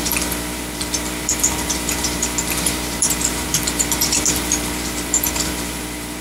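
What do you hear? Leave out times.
Computer keyboard typing.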